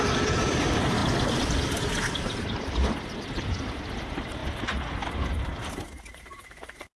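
Footsteps of a person walking on pavement over a steady background of outdoor street noise with a low rumble. The noise fades, then cuts off abruptly near the end.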